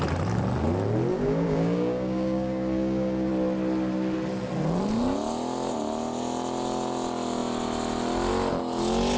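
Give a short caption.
Drag car engines at high revs.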